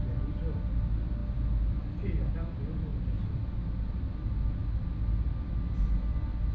小港區正苓里, Kaohsiung City - Red Line (KMRT)
from Kaohsiung International Airport station to Siaogang station
Kaohsiung City, Taiwan